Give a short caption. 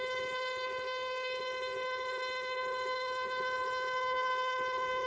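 Federal Signal Eclipse 8 outdoor warning siren sounding its full alert: one loud, steady tone held without rising or falling.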